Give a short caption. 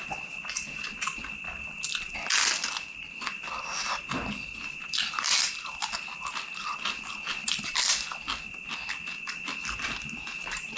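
Close-miked eating sounds: four loud, sharp crunches of a crisp fried papadam being bitten, with soft wet chewing and small mouth clicks between them. A faint steady high whine runs underneath.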